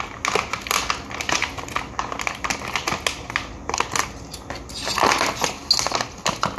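A pouch of carbomer powder crinkling as it is handled and opened, in a string of small crackles, loudest about five seconds in.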